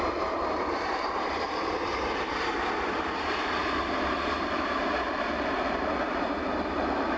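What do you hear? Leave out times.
Boeing 737-700's CFM56-7B jet engines running as the airliner lands and rolls out along the runway, a steady loud jet noise with no break.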